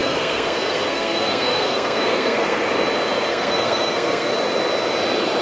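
Bee vacuum running steadily, its motor giving a constant rushing noise with a thin, steady high whine, as the hose sucks bees off the exposed honeycomb.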